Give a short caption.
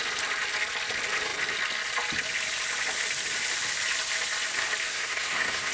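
Steady sizzling inside a hot-smoking cabinet, from fish just off the heat and its drippings on the hot tray below. It starts abruptly after a moment's silence and holds an even hiss throughout.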